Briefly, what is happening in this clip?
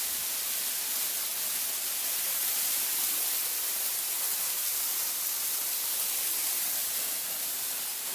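Waterfall cascading down a rock face.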